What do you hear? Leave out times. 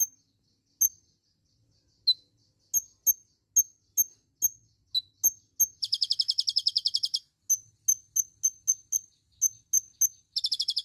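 Kolibri ninja sunbird calling.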